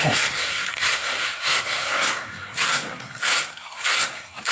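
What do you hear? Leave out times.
Hands sweeping and scraping dried turmeric across a plastic sack sheet.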